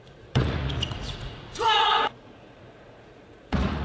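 Table tennis play in a large hall. A sudden burst of ball clicks and shoe squeaks starts about half a second in and fades. A player's loud shout of about half a second follows around two seconds in, and another sudden burst of play begins near the end.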